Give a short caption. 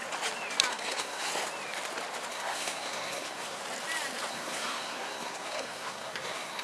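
A horse's hoofbeats in soft sand arena footing, with indistinct voices in the background.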